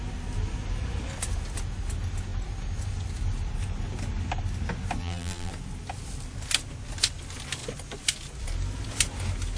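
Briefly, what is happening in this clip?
Small manual car driving on the road, heard from inside the cabin.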